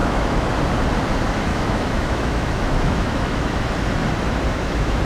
Scarborough Lifeboat, Foreshore Rd, Scarborough, UK - Falling tide ...
Falling tide ... on the slip way of the RNLI station ... lavalier mics clipped to bag ...
England, United Kingdom